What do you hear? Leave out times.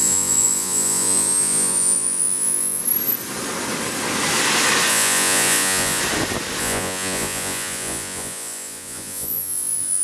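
Small model jet turbine engine running with a loud roar and a high whine.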